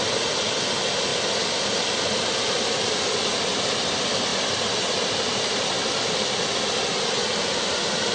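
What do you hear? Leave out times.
Small forest brook flowing steadily.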